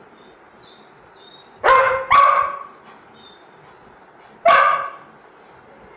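Black Labrador barking: two quick barks, then a single bark about two seconds later. The barks are a dog asking for food.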